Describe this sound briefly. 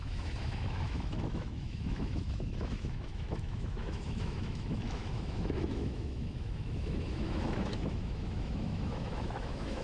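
Mountain bike descending a rough bike-park trail at speed: wind buffeting the rider's camera microphone over tyres and frame rattling on the dirt.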